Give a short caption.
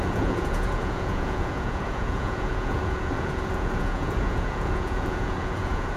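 JR East 415 series electric train running steadily at speed, heard from inside its front cab car: continuous wheel-on-rail running noise with a faint steady whine and a few brief knocks.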